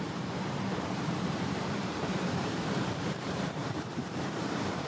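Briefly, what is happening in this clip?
Thunderstorm wind gusting hard through trees and buffeting the microphone, with a steady hiss of rain.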